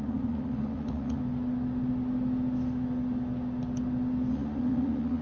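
Computer mouse clicking: three pairs of quick clicks a couple of seconds apart, over a steady low electrical hum.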